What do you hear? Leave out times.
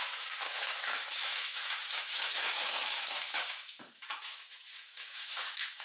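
Packaging being handled and opened: a padded paper mailer crinkling and rustling with many small crackles.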